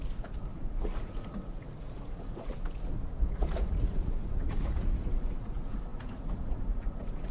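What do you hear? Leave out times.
Wind buffeting the microphone in a heavy, uneven rumble, with water lapping against the hull of a small fishing boat on choppy water and a faint steady hum underneath.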